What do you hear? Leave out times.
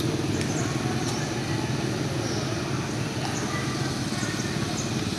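Steady low background rumble, with a few faint short high squeaks or chirps over it.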